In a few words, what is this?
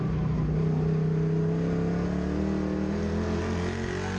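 race car engine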